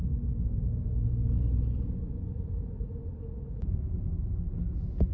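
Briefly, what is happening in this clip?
A car driving on city roads, heard from inside the car: a steady low rumble of tyres and engine.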